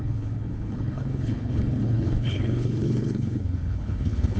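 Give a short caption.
City street traffic: cars driving past close by.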